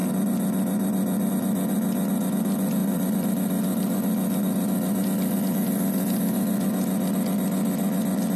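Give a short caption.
Diesel locomotive engine sound, a steady low drone that holds an even level throughout.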